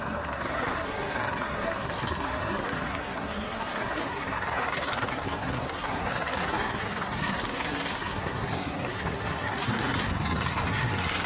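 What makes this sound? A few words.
diesel locomotive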